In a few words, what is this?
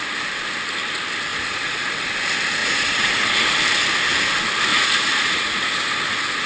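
river rapids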